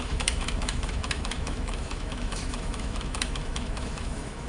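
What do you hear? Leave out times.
Computer keyboard keys clicking in a quick, irregular series, the keystrokes stepping back through the moves of a finished chess game on screen.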